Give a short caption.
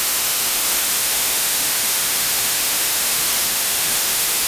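Steady hiss of radio static from a software-defined radio running HDSDR.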